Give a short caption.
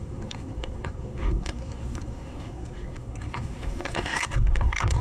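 A series of sharp clinks and knocks from objects being handled.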